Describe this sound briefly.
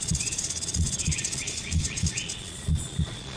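A steady heartbeat thumps evenly throughout, over the continuous high hiss of a western diamond-backed rattlesnake's rattle.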